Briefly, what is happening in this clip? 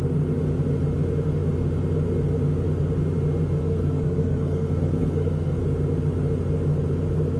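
Cabin drone of a Boeing 717-200 in flight, heard from a passenger seat: its rear-mounted Rolls-Royce BR715 turbofans and the airflow give a loud, steady rumble with a few constant low hums and no change in pitch or level.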